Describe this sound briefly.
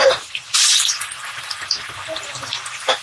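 Cabbage-and-gram-flour kofta deep-frying in hot oil in a kadhai: a steady crackle and pop of sizzling.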